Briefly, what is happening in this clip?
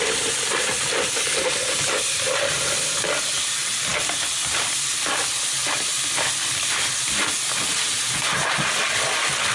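Kitchen tap running onto crayfish in a plastic colander over a stainless-steel sink, with frequent rattling clicks as the crayfish are stirred with a spoon and shaken in the colander.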